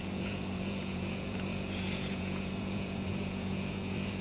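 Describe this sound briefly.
Steady low electrical hum, even and unchanging.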